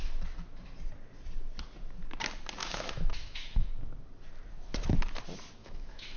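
Plastic treat bag rustling and crinkling in short bursts, the longest about two seconds in, with a few soft thumps.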